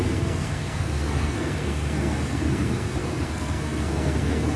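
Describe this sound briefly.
Outdoor field ambience dominated by a steady low rumble.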